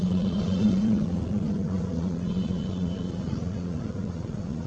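A motor vehicle engine running steadily: a constant low hum under a broad rushing noise, with faint high chirps near the start and again about three seconds in.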